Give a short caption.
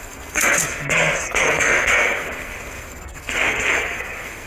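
Outdoor rustling and movement noise, with several sharp cracks.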